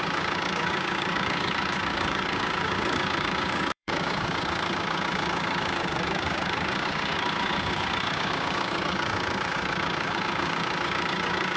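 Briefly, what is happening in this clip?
Vehicle engine running steadily while driving along a road, heard from on board, with a loud, even drone.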